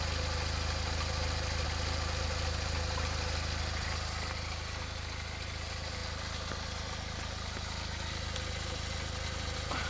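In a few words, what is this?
car engine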